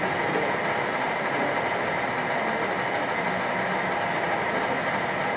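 HO scale model trains running on the layout's track: a steady rolling noise of small wheels on rail.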